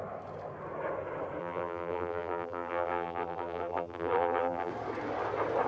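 Aircraft roar from an F-22 Raptor and a P-51 Mustang flying past together in formation, with a steady low drone underneath. It grows louder through the first half and is loudest about four seconds in.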